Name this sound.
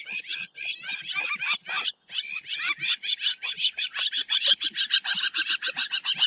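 animal chorus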